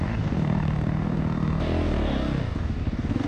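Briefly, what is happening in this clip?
Dirt bike engine running under load on a muddy trail, heard from on the bike, its pitch rising and falling with the throttle in repeated revs.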